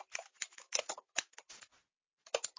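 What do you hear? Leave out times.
Typing on a computer keyboard.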